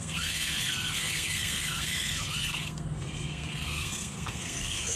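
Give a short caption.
High-pitched whine of the small electric motors and gearboxes of 1/24-scale RC crawlers (Axial SCX24), rising and falling with the throttle as they climb over rocks. Scattered clicks of tyres and chassis knocking on stone.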